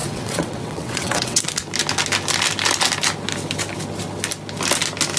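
Quick, irregular crackles and clicks of powdered seasonings being handled and sprinkled over raw chicken pieces in a bowl.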